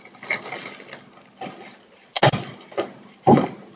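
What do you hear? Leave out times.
A few short, faint crinkles of a clear plastic bag as a pencil case is handled and slid out of it, with near silence between them.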